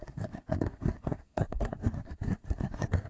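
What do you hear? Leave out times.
Fingertips and nails rubbing and scratching directly on a handheld recorder's microphone grille, as imitation ear-cleaning: a dense, continuous crackle of close scratches and rustles, heavy in the low end.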